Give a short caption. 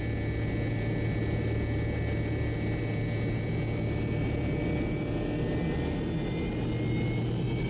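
Pratt & Whitney JT8D-219 turbofan of an MD-88, heard inside the cabin right beside the rear-mounted engine: a steady whine over a deep hum while taxiing.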